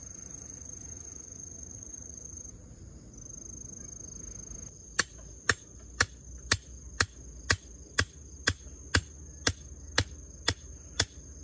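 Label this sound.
hammer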